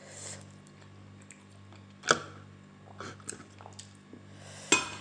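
Chewing mouth sounds of someone eating prawns, with scattered small clicks and two sharper clicks, one about two seconds in and one near the end, over a low steady hum.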